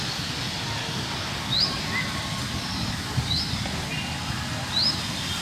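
A bird calling: a short rising chirp, three times about a second and a half apart, over a steady low background hiss.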